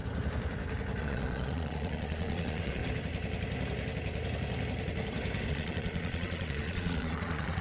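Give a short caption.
Boat motor running steadily at speed.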